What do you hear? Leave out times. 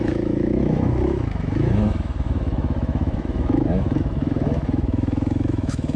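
Dirt bike engine running under load close to the microphone, its revs rising and falling again and again as the throttle is worked.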